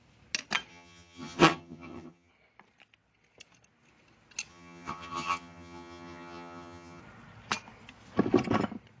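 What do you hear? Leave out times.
Hand tools and metal parts clinking, clicking and knocking against a Honda Prelude manual transmission's aluminium case in irregular runs, with a few short pauses, as the gearbox is being assembled.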